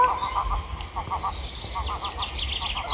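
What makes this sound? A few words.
goose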